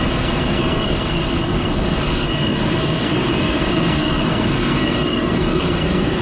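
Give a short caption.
Steady noise of a parked Airbus A320neo during deplaning.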